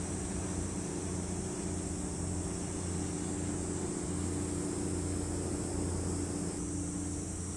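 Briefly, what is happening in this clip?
Large cargo ship's diesel engine heard across the water as a steady low drone, with wind and water noise and a steady high-pitched hiss above it.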